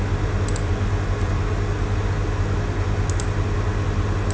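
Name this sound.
computer mouse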